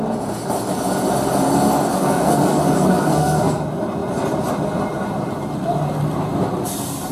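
Vintage 1931 double-deck electric tram rolling along the rails toward the listener, its wheels and running gear giving a steady rumble that grows louder and peaks a couple of seconds in. A short hiss comes near the end.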